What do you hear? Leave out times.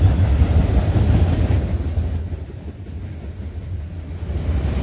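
Freight cars (tank cars and covered hoppers) rolling past close by.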